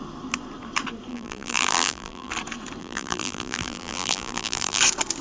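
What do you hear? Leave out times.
Foil trading-card pack wrapper crinkling as it is handled and torn open.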